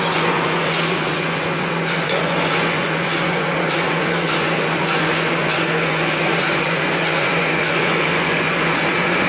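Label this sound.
hammer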